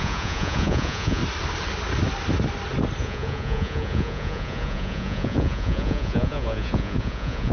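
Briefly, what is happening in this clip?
Vehicle driving through heavy rain, a low steady rumble.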